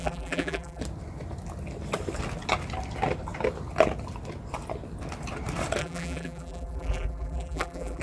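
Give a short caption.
Dogs crunching dry kibble at close range: irregular crunches and clicks through the whole stretch, over a steady low hum.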